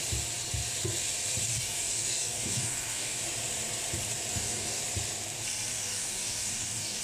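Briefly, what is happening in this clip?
Asparagus and garlic sizzling in a frying pan, the sizzle growing louder as the glass lid comes off. Tongs knock against the pan several times as the spears are tossed.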